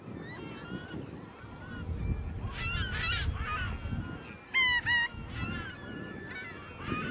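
Many birds calling over one another in a steady chorus of short pitched calls, with two loud calls a little after four and a half seconds in.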